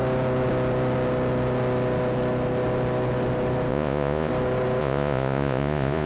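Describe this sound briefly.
Mk2 Volkswagen race car's engine heard from inside the caged cabin, running hard under load at a near-steady pitch.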